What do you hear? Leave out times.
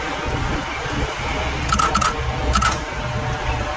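Racing road bicycles passing close by: tyre hiss on tarmac with short, irregular freewheel clicks. Wind rumbles on the microphone throughout.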